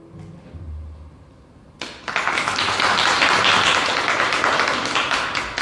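A piano's final chord dies away, then, about two seconds in, an audience breaks into applause that carries on to the end.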